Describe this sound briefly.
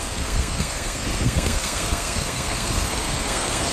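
Heavy wind-driven rain pouring down in a steady, dense hiss, with gusts of strong wind buffeting the microphone in low rumbles.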